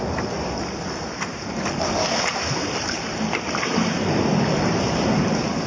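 Indoor swimming pool water lapping and splashing: a steady wash of water noise with scattered small clicks and splashes.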